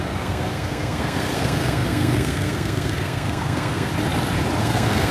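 City street traffic: a steady rumble of passing vehicles that gradually grows louder.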